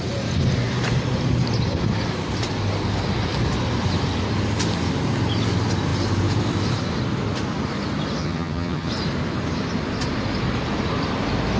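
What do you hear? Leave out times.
Road traffic: cars driving past.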